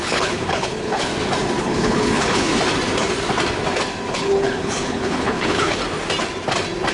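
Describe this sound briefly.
Empty steel coal hopper cars of a freight train rolling past on a tight 13-degree curve: a steady, dense clatter of wheels over the rail joints, with a steady high wheel squeal from the flanges grinding through the curve.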